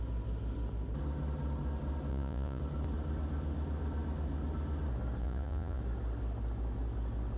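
Boat engine running with a loud, steady low drone that shifts slightly in pitch about a second in and again about five seconds in.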